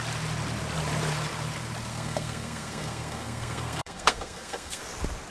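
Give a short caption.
A 30 hp outboard motor running steadily as the boat trolls, with water rushing along the hull.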